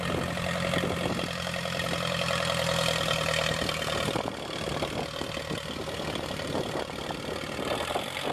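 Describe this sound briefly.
1957 International 350 tractor's 2.9-litre four-cylinder gasoline engine running steadily at low speed while the tractor is driven slowly.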